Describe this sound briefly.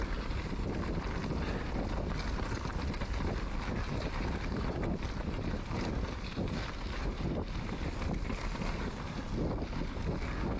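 Mountain bike descending a rocky singletrack at speed: wind buffeting the camera microphone over the rumble and rattle of tyres, chain and suspension chattering across stones.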